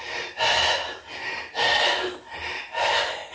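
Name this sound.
breathing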